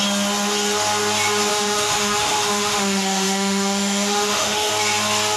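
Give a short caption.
Stihl MS 170 two-stroke chainsaw running at a steady high throttle, driving a belt-driven gouger attachment that digs out wood.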